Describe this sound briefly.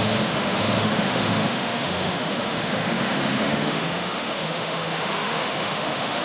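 Cars and a truck driving through deep floodwater, their engines running under a steady rush and splash of water.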